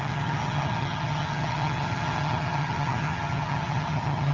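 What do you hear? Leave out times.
New Holland FX450 self-propelled forage harvester working steadily in standing wheat, its engine and chopper running as it cuts and blows wholecrop silage, with a tractor and trailer running alongside.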